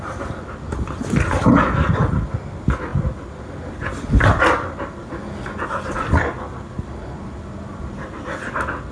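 Boxer dog panting and making breathy mouth noises in short, irregular bursts as it mouths a person's hand in play, the loudest about one and a half seconds in.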